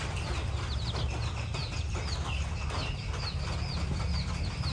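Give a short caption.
Many small birds chirping continuously in a dense chorus of short, quick calls, over a steady low hum.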